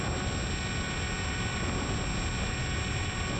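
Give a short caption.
E-flite Aeroscout electric RC plane in flight, heard from an onboard camera: loud wind rumble over the microphone under the steady high whine of its brushless motor and propeller.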